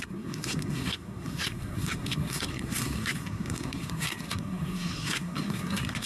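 Hands squeezing and kneading clear glitter slime packed with beads in a plastic bucket: a steady run of irregular wet pops, clicks and crackles.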